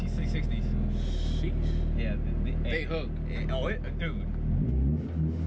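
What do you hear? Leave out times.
Honda K20/K24 inline-four in a stripped Acura Integra, heard from inside the cabin, pulling hard.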